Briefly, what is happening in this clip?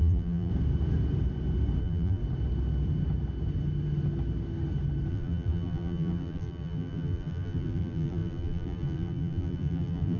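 Cabin noise of a Boeing 737 rolling along the ground after landing, heard from a seat over the wing: a steady loud rumble of the jet engines and wheels, with a faint steady high whine.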